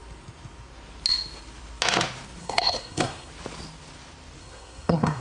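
Clinks and knocks of small glass jars and a spoon handled on a counter: two light clinks that ring briefly, about a second and a half apart, among louder knocks and scrapes, the last one near the end.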